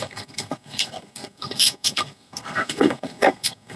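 Cardboard box being handled by hand: irregular light scrapes, rustles and taps, with one louder knock about three seconds in.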